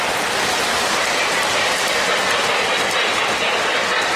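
O-gauge model freight train, led by a Lionel 2-8-0 consolidation steam locomotive, running steadily past on three-rail track: a continuous rolling noise of its wheels on the rails.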